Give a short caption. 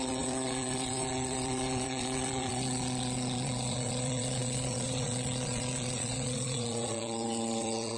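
Portable fire pump engine running flat out, pumping water through the hoses to the targets.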